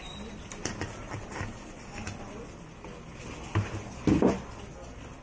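Light clicks and taps of a DC ceiling fan's circuit board being fitted over the shaft onto its copper-wound stator, with one louder knock about four and a half seconds in.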